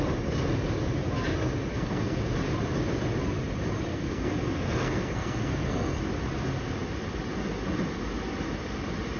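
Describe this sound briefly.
Osaka Metro 22 series subway train running between stations, heard from inside the car: steady wheel and motor noise with a faint whine.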